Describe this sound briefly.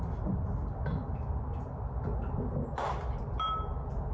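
Wooden spoon scooping cooked rice from a pot into a bowl: a few scattered soft taps and knocks, one of which leaves a short ringing ping.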